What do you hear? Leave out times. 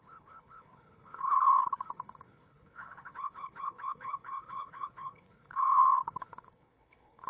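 Zebra dove (perkutut) giving its 'kerot' call: runs of quick, even staccato notes alternate with four louder, short rolling coos. This is the call kept to rouse other doves' breeding drive and excitement.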